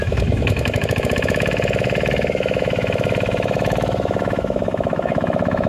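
Engine of a motorised wooden river boat running steadily under way, with a rapid, even knocking beat.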